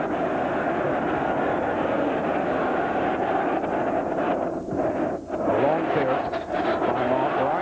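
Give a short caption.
Large football stadium crowd singing and chanting, a steady mass of voices.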